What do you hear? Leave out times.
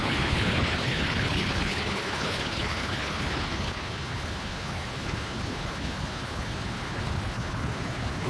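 Ocean surf breaking and washing as a steady roar.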